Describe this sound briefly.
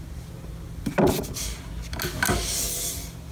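A hand handling a SOTA Sapphire turntable near its motor pulley.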